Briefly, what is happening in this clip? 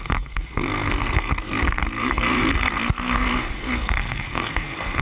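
Dirt bike engine heard from an onboard camera on the bike, revving hard and easing off again and again as the rider works the throttle around a motocross track.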